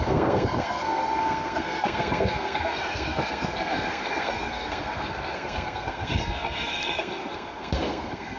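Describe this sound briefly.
Blue ICF-type passenger coaches of an express train rushing past at speed, wheels clattering over the rail joints.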